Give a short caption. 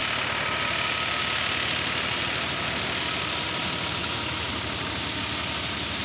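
Stationary wheat thresher running steadily as wheat is fed through it. It is driven through its PTO shaft by a New Holland 480 tractor's diesel engine working under load.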